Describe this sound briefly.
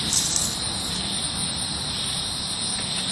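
A steady chorus of night insects, a high continuous trill, with a few soft taps as playing cards are shuffled and laid on a stone floor.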